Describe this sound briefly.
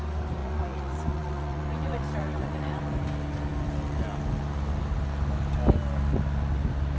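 A steady low motor hum.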